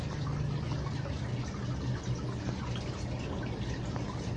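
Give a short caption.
Aquarium equipment running steadily: a constant low hum with faint trickling and dripping water.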